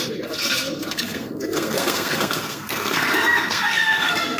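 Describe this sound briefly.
Domestic pigeons and doves cooing, several at once in a steady low murmur, with scattered sharp knocks and clicks.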